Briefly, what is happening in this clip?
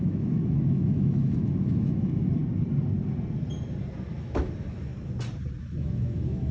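Steady low rumble of a moving road vehicle.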